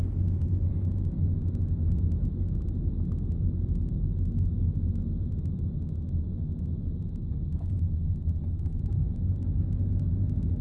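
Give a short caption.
Van engine and tyre rumble heard from inside the cab while driving slowly, a steady low drone.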